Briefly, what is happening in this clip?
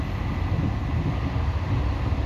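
ONCF passenger train running at speed, heard from inside the carriage: a steady low rumble of wheels on track.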